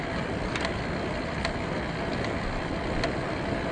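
Riding noise from a camera on a road bike climbing in a race bunch: a steady rush of wind and tyres on the road, with a few faint clicks.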